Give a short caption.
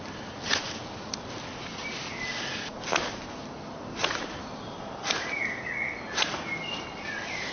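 Swiss Army knife blade slicing wood as a spoon is whittled.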